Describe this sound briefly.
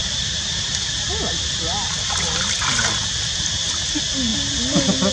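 Outdoor ambience.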